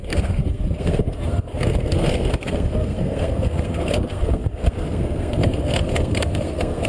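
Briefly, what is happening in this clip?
Honda GoldWing GL1500 touring motorcycle riding over a rough, stony dirt track. The flat-six engine runs as a low rumble under the crunching and knocking of the tyres on gravel and stones, with wind buffeting the microphone.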